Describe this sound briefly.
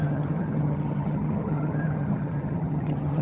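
Steady low urban background hum.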